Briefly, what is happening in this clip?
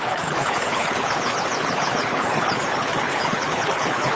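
Steady running water, like a stream pouring over a small cascade, with an even, unbroken rush.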